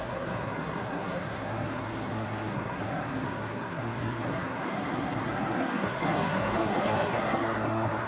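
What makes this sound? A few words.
background noise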